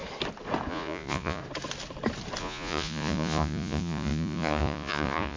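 Horses' hooves clopping on the ground as the horses walk, an uneven run of sharp strikes that comes thicker near the end.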